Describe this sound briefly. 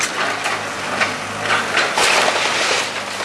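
Tracked excavator's diesel engine running steadily while its bucket breaks into a wood-frame house wall.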